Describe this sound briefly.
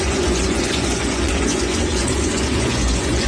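LG Sapience 18 kg top-load washing machine filling: water pours steadily from the inlet into the drum onto soapy towels.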